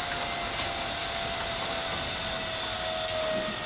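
Shin-Keisei 8900 series electric train with a Mitsubishi IGBT inverter, heard from inside the car while running. A single thin whine from the inverter and traction motors falls slowly in pitch over the steady rolling noise of wheels on rail, the sign of the train slowing. A faint tick about a second in and a short hiss near the end.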